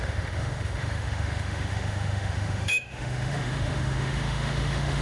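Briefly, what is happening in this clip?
Suzuki GS150's single-cylinder four-stroke engine running steadily while riding.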